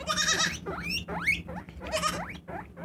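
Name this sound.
goat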